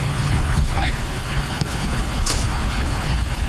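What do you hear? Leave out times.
Football training on a grass pitch: players' scattered shouts and calls and the knock of the ball being kicked.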